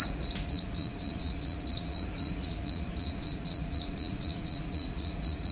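Recorded cricket chirping played through a smartphone speaker: a high, even chirp repeating about four to five times a second.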